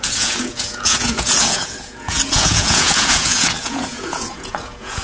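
A hand rummaging through polystyrene packing peanuts in a cardboard box: a rustling, crinkling scrape, loudest for the first three and a half seconds, then fainter.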